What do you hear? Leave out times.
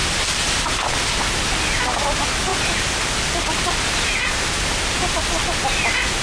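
Chickens clucking: faint, short clucks scattered throughout, with no crow.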